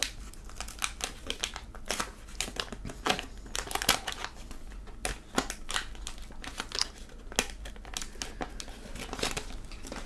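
Paper wax-pack wrapper of a 1991 Fleer basketball card pack crinkling and tearing as it is ripped open by hand and the cards are pulled out: a dense, irregular run of crackles.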